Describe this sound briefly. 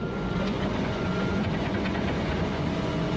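Hyundai tracked excavator's diesel engine running steadily under hydraulic load as the bucket works in the water at the bank, with an intermittent high beeping over it.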